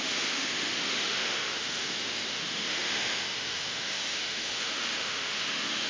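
Steady rushing hiss with no distinct tones or knocks, starting to fade out near the end.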